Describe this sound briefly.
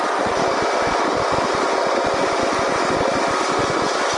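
Steady road and engine noise of a car driving at speed, heard from inside the cabin, with a few faint steady whining tones under the even rumble.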